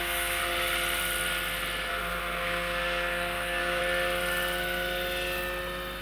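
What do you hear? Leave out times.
Electric Bo 105 superscale model helicopter flying: a steady whine of several tones from its Hacker electric motor, drive train and rotor, over the rush of the rotor blades.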